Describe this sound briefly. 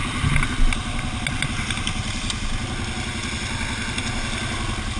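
ATV engine idling steadily in a low rumble, broken by scattered sharp knocks and clatters.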